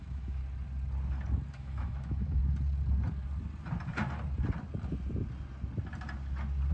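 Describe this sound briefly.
L&T-Komatsu PC200 hydraulic excavator's diesel engine running steadily, swelling under load a few times as the bucket digs into a rocky earth bank. Short scrapes and rattles of rock and soil against the bucket come through at intervals.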